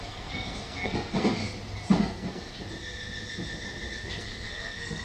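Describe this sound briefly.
Tobu 50000-series electric train heard from inside the carriage, rumbling along as it slows into a station.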